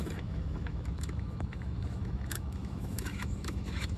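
An engine running with a steady low hum, with scattered clicks and rattles from a motorcycle helmet being handled.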